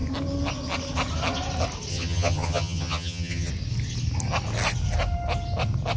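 Baby monkey chewing and smacking on a piece of fruit jelly: a steady run of quick, wet mouth clicks and smacks.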